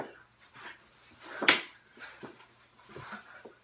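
Knee hockey play on a carpeted floor: short knocks and scuffs of mini hockey sticks and a small ball, with one louder, noisier burst a little under one and a half seconds in.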